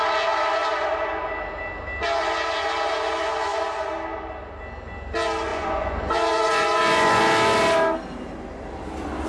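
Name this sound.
train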